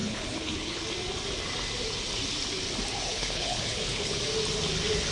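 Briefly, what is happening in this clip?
Chicken spring rolls sizzling as they deep-fry in hot oil.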